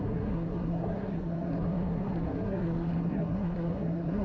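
Fishing boat's engine running steadily, a low, even hum.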